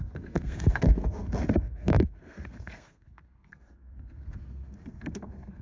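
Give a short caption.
Hand and arm fumbling inside an R56 Mini Cooper's door cavity, feeling for the jammed lock: scattered clicks, knocks and scrapes against metal and plastic door parts.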